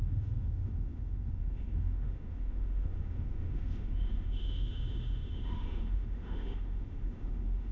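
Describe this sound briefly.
A steady low rumble throughout.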